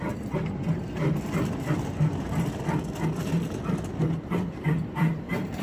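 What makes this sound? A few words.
steam locomotive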